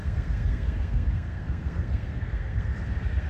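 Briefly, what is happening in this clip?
Low rumble of wind on the microphone, with faint, scattered harsh bird calls.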